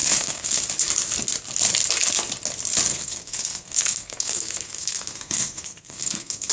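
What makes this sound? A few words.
plastic wrap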